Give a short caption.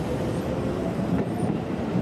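Keikyu 600 series electric train with Toyo traction equipment pulling away.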